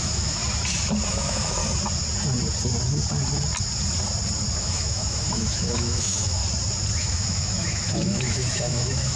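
Steady high-pitched drone of a forest insect chorus, with a sharp click about a second in and another near four seconds.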